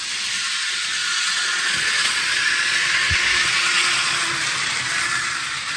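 Bachmann HO-scale Thomas the Tank Engine model train running around its track, a steady high whir of the small motor and wheels on the rails. A soft low bump about three seconds in.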